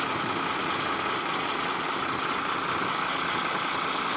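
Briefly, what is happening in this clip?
MAN fire engine's diesel engine idling steadily.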